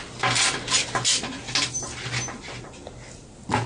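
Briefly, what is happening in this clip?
Scattered soft handling noises as grilled meat is pulled apart by hand over a metal baking tray: a few short clicks and rustles.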